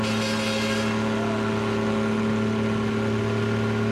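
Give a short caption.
Heavy diesel trucks labouring uphill on a steep mountain road, their engines holding a steady, loud pitch under load in a low gear.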